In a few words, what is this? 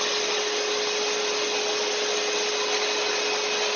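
vacuum cleaner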